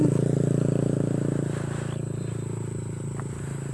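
Small motorcycle engine passing close by and fading as it moves away down the road.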